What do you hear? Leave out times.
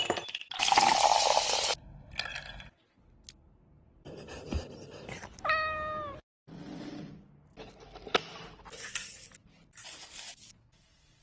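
A string of short clinks, clicks and noisy splashes from ice and liquid going into a glass.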